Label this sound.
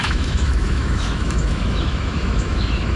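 ambient noise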